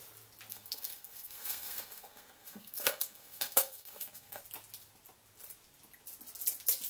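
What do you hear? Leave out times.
Cellophane wrapper crinkling and cardboard box rustling as a boxed chocolate assortment is unwrapped and opened by hand. It comes as irregular small crackles.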